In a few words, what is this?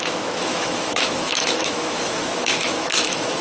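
dog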